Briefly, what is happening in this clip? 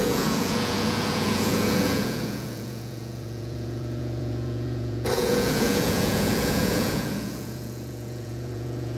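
A Bobrick AirPro (Airdri Quarto, model B-709) push-button hand dryer running: a steady motor hum under a rush of air.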